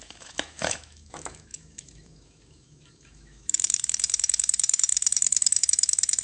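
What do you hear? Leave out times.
Desktop aquarium's small pump trickling water from its faucet spout into the tank. Later comes a stretch of crinkling and clicking plastic blister packaging being handled.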